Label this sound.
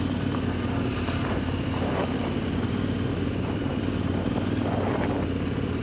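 motorcycle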